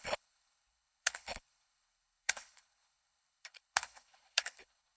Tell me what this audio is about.
210915 0036 retrokeys OMNI ОрельБК-08 ZX
Vintage keyboard "Орель БК-08" (ZXspectrum replica). Recorder - DR100mk3. Mic - Lom Usi Pro (Pair)
button, click, clicking, clicks, computer, key, keyboard, keys, keystroke, laptop, office, press, pushing, radioshack, tapping, touchpad, type, typewriter, typing, UI, vintage